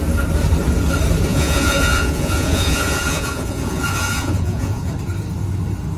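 Stadtbahnwagen B light-rail cars rumbling along the track, heard from aboard. Their wheels squeal in high, wavering tones on a tight curve, and the squeal stops about four and a half seconds in. The running sound then quietens as the train slows into a stop.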